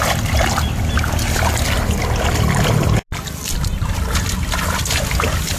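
Small splashes and trickling of shallow muddy water stirred by bare feet and hands wading and groping for fish, with a short break about halfway and a louder swell just after that fades over about a second.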